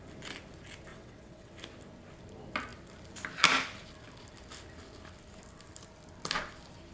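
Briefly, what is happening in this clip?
Raw chicken wing muscle, skin and tendons being torn off the bone by hand in disposable plastic gloves: scattered short wet squelches and crackles.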